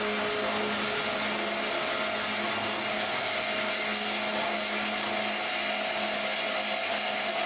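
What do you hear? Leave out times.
CNC cutting machine running with a steady, loud whirring.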